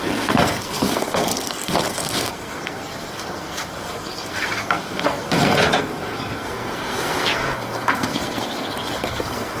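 Wooden spoon stirring walnuts frying in oil in a copper pan: a sizzle with sharp knocks of the spoon against the pan. The sizzle stops about two and a half seconds in, and a few quieter scrapes of spoon and pan follow.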